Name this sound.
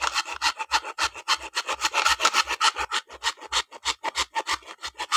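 hand saw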